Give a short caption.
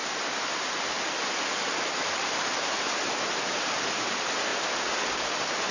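Rushing water of a rocky stream, a loud, steady rush with no break.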